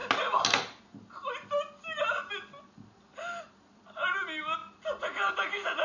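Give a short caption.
A woman crying.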